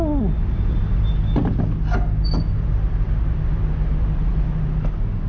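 An engine idling steadily with a low hum, with a few sharp knocks and a short high beep about two seconds in.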